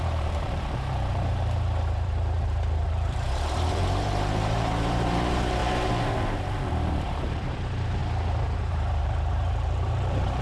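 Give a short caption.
Cessna 152's four-cylinder Lycoming O-235 piston engine running at low power.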